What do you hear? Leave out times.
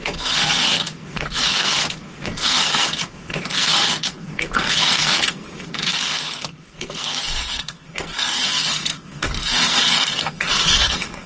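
A small tap cutting a thread in a metal piston, worked slowly a part-turn at a time.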